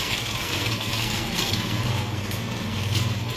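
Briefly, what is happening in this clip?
Rustling and crinkling of small cloth outfits and their plastic packets being handled on a cupboard shelf, with a few light knocks.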